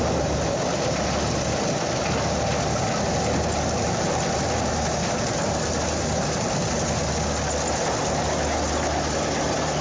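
Kubota Pro688Q combine harvester's diesel engine running steadily while it cuts and threshes rice, with the clatter of the cutting and threshing gear; its engine note grows stronger in the second half as the machine comes close.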